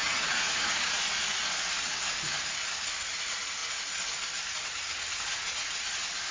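McCulloch Deluxe steam cleaner blowing a continuous jet of steam over grimy suspension arms: a loud, steady, high hiss.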